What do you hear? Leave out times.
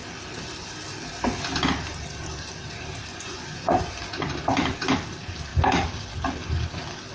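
Wooden spoon stirring and scraping diced vegetables and tomato paste around a stainless steel pan over a low sizzle of frying, the paste being fried with the vegetables.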